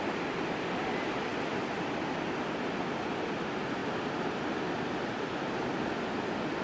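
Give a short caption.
Ocean surf breaking and washing onto the beach in a steady wash of noise, with wind buffeting the microphone.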